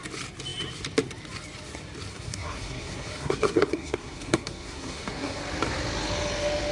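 Dry fried snack mix rustling and clicking as a hand stirs it in a plastic bowl, with a few sharp clatters a little past the middle. Road traffic swells near the end.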